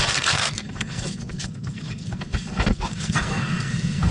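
Plastic bread bag and food packets rustling and crinkling as they are handled and put down, in short bursts about half a second in and again near 3 s, over a steady low hum.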